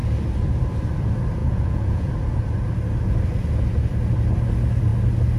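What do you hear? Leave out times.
Subaru driving along a wet road, heard from inside the car: a steady low rumble of tyres and engine.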